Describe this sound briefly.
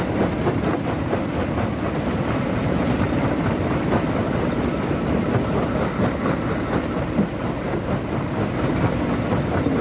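Jaw crusher running and crushing stone: a steady, loud rumble with dense, rapid rattling and clatter.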